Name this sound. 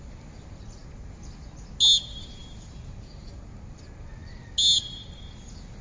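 signal tone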